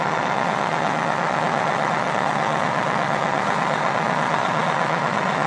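A steady machine drone with a constant low hum under it.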